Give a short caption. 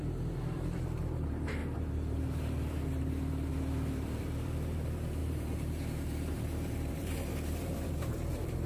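Kato crawler excavator's diesel engine running steadily as the machine works.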